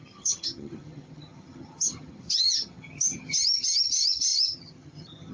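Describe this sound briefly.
Male olive-backed sunbird singing: sharp high-pitched chirps and short warbled notes.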